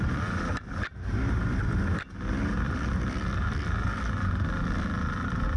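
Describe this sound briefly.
Kawasaki KDX 220 two-stroke dirt bike engine running hard under racing load.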